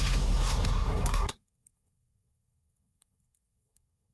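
A siren wailing up and down over a loud, steady rumble of noise, with everything cutting off suddenly a little under one and a half seconds in.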